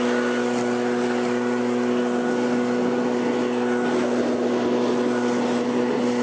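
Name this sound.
small engine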